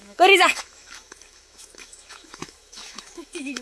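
A woman's short loud call about half a second in, then faint footsteps and scattered small clicks on a dirt path, with quiet voices near the end.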